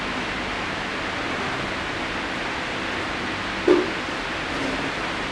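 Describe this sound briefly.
Steady hiss of background noise, with a few faint clicks and knocks scattered through it.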